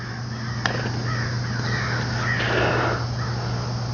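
A blade putter strikes a soft golf ball once about a second in, a single short click, followed by a faint rough noise for a couple of seconds.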